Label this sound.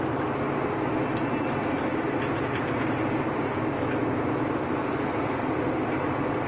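tractor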